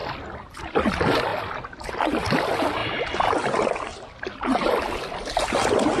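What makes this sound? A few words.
kayak paddle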